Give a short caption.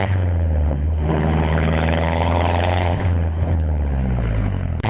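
2008 Mazdaspeed3's turbocharged 2.3-litre four-cylinder through a Cobb high-flow downpipe and straight-piped exhaust. It idles.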